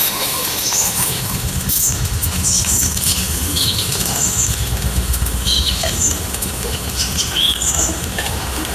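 Whole boiled eggs frying in a little oil in a miniature clay pot, a steady crackling sizzle, with the small fire under the pot flickering and crackling. The spoon gives a few light clicks against the pot.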